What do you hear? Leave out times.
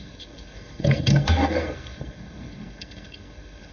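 Mostly quiet bench.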